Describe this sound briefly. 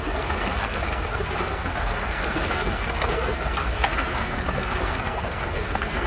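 Small rocky creek running over stones and boulders: a steady rush and trickle of flowing water.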